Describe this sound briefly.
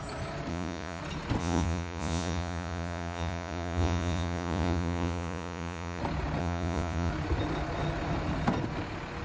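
Automated side-loader garbage truck with a McNeilus body: the diesel engine runs and revs up and down as the hydraulic arm works a trash cart, with clunks from the arm and cart.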